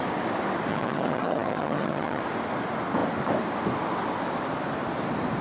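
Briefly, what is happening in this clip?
City street traffic at an intersection, heard through a Canon HF200 camcorder's built-in microphone in gusty wind, with a restless wind rumble on the microphone.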